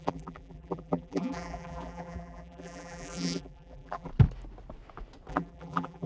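Hard breathing, with scuffs, clicks and knocks, as a rider handles a dropped Kawasaki Ninja 250R sport bike lying on its side. A heavy thump about four and a half seconds in is the loudest sound.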